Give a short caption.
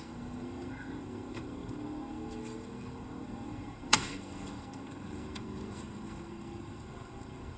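Sparse metallic clicks and scrapes of pliers and gloved fingers working the cotter pin out of a 1980 Camaro's front spindle castle nut and spinning off the finger-tight nut.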